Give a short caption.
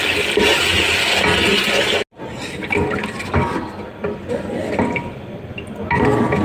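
Masala cooking in a metal pot as it is stirred with a wooden spoon, a steady sizzle with several sharp clicks of utensils against the pot.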